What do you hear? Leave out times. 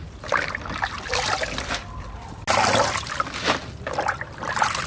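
Hands washing vegetables in a plastic basin of water: splashing, sloshing and trickling in uneven bursts.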